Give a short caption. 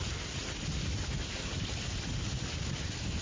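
Heavy thunderstorm rain falling steadily.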